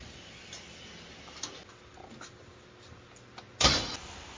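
A building's street door bangs once, loudly, about four seconds in, over a steady low rumble of street traffic.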